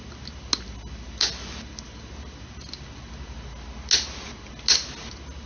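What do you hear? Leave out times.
Small sharp clicks of a smartphone's antenna cable connectors being unsnapped from the motherboard and fingers handling the phone's frame: about eight clicks, spaced irregularly, a few of them louder with a brief hiss after.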